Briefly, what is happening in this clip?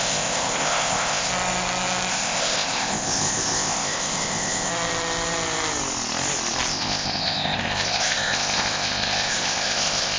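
Gas string trimmer running at working throttle while cutting grass along a curb and sidewalk edge. Its engine pitch sags and climbs back several times as the throttle is eased and reopened.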